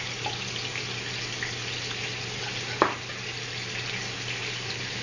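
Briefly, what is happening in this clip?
Masala-coated chicken leg pieces sizzling in shallow hot oil as they are laid into the pan.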